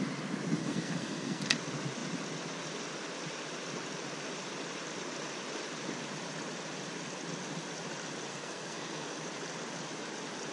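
Shallow trout stream rushing steadily over a rocky riffle, an even hiss of moving water. A single sharp click sounds about one and a half seconds in.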